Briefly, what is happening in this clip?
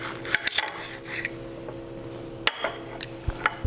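Steel knife and fork scraping and clinking on a ceramic plate while a breaded cutlet is cut.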